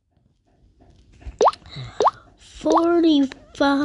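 Two quick rising 'bloop' pops about half a second apart, then a high-pitched voice starts a held, slightly wavering vocal sound near the end.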